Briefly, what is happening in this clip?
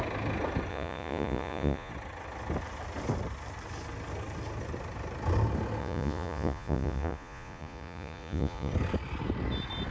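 Diesel engine of a JCB 3DX backhoe loader running as the machine works its front loader and drives off.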